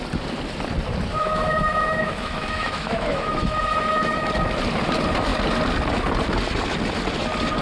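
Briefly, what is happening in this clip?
Mountain bike ridden down a wet trail: a steady rumble and rattle from tyres and frame over rough ground, with a high pitched whine that comes and goes several times.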